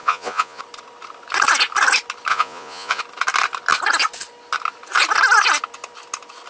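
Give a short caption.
Sharp clicks and short metallic clatters at irregular intervals from a hand rivet gun, pop rivets and a steel handle bracket being handled on a painted steel tool box lid, over a faint steady hum.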